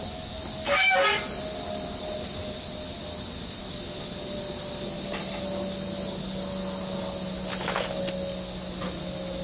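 Stainless steel skewers clinking against the grill grate and each other as they are set down: a loud cluster of ringing metal clinks about half a second in and a few more near the end, over a steady high hiss.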